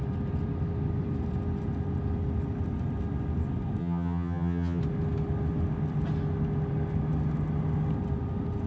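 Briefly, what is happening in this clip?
Airbus A320 cabin noise on approach: a steady, loud rumble of engines and airflow heard from a seat over the wing.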